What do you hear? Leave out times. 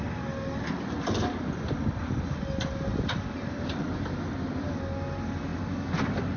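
Diesel engine of a JCB 3DX backhoe loader running steadily as the machine moves and digs, broken by several sharp knocks or clanks.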